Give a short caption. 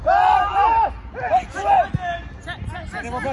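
Players shouting on a football pitch, broken by four sharp thuds of a football being kicked.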